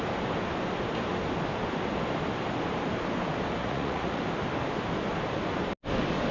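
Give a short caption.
Steady rush of a mountain stream tumbling over granite ledges.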